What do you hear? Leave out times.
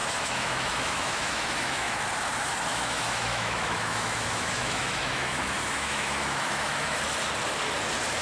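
Steady road traffic noise from a wet city street.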